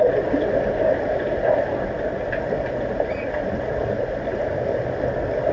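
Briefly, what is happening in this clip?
Underwater swimming-pool ambience heard through a submerged camera housing: a steady, muffled hum and hiss with faint clicks and a few low thumps.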